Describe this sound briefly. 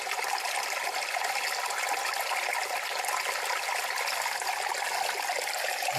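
Small forest stream trickling steadily over rocks, with a few faint clicks scattered through it.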